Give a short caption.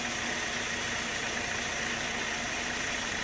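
Band sawmill running, a steady mechanical noise with faint steady tones.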